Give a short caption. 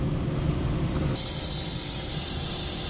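Gravity-feed airbrush spraying paint with a steady hiss. The hiss cuts out briefly a few times as the trigger is let off, over a lower steady hum.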